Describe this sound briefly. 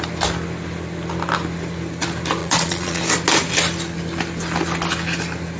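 Cardboard gelatin-powder boxes being opened and the plastic sachets inside handled and torn.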